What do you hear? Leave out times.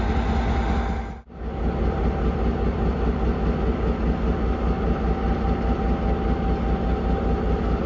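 Pakistan Railways diesel locomotive's engine idling steadily.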